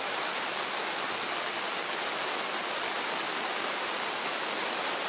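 Heavy rain, a total deluge, falling on and around a tent as an unbroken, steady hiss.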